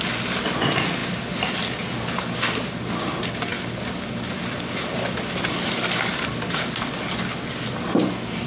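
Hushed room tone: a low steady hum with scattered faint rustles and small clicks, and one sharper knock near the end.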